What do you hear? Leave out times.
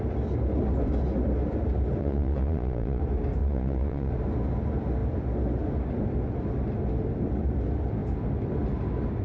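Tram running along the track: a steady rumble of wheels and running gear, with a faint steady whine and a few light clicks.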